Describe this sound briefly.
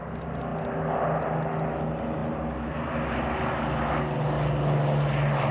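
Avro Lancaster's four Rolls-Royce Merlin V12 engines droning as the bomber flies low past.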